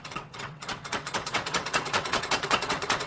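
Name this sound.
power hammer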